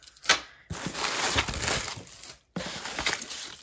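Plastic packing (bubble wrap and an air pillow) crinkling and rustling as it is handled and lifted out of a cardboard box, with a sharp tap about half a second in and a brief break near the end.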